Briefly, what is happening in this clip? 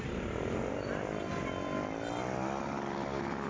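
Several motorcycles riding past close by, their engines running together, with engine pitches rising and falling as they go by.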